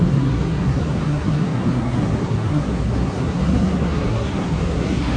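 Steady rumble and hiss of city road traffic.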